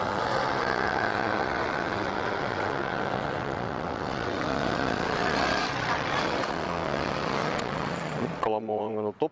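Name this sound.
vehicle engine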